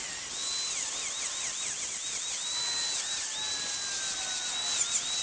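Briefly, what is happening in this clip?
Angle grinder with a thin disc cutting into a steel bar: a steady high whine over a hiss of grinding. The whine's pitch dips and recovers again and again as the disc is pressed into the metal.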